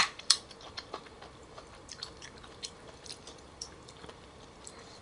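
Clam shells clicking against each other and the plate as they are picked through by hand. Two sharp clicks come just after the start, then scattered faint clicks.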